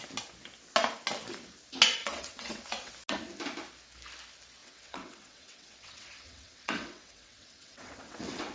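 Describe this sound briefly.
Stainless ladle clanking and scraping against a cast-iron pot-lid griddle (sotttukkeong) as it stirs chicken pieces in boiling, sizzling broth, with repeated sharp knocks.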